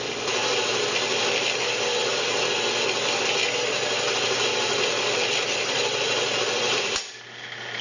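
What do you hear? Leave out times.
Harbor Freight horizontal metal-cutting band saw running, its bi-metal blade cutting through a 4140 steel bar with a steady hum and rasp.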